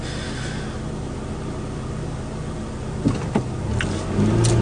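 Car engine and road noise heard from inside the cabin, with a few light clicks about three seconds in; near the end the engine note grows louder.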